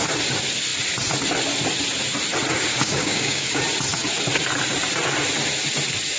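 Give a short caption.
Steady loud hiss and running noise of a semi-automatic vacuum perfume filling and pneumatic crimping line, with a few faint knocks.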